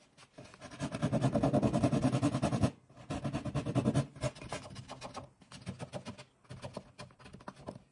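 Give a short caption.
Hand saw cutting spruce in quick, even strokes, with two louder stretches of sawing.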